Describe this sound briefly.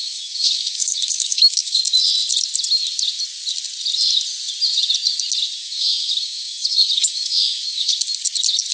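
Hawfinch cracking sunflower seeds in its heavy bill on a seed-strewn feeder tray.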